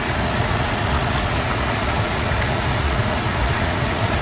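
Squid and onions sizzling steadily in hot oil in a frying pan, over a low steady hum.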